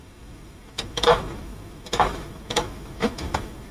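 A few faint, scattered clicks of a computer mouse and keyboard, about six in all, with the loudest about a second in.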